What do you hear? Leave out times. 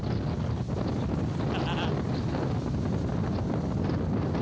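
Strong typhoon wind gusting and buffeting the microphone with a heavy, steady rumble.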